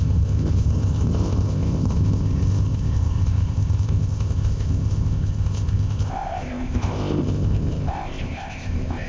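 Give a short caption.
Drag-racing car engines.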